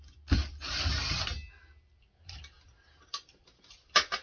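Scattered sharp clicks and knocks of small metal parts on an old ceiling fan as its blades are taken off and its hardware and pull chains knock about. About a second in comes a short rough scraping rustle, and a louder double knock comes near the end.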